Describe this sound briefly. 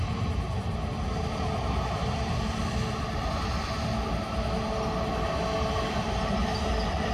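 Diesel engines of rail-mounted track maintenance machines running as they approach over the bridge.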